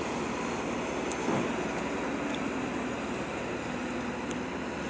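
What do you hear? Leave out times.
JCB tracked excavator's diesel engine running steadily while it works in water.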